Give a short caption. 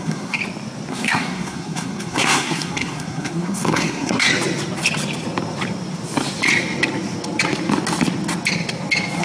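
Tennis ball hit back and forth with rackets in a long mini-tennis rally.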